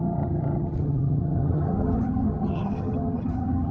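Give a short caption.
Audi TT RS turbocharged five-cylinder engine heard from inside the cabin, accelerating hard through the gears.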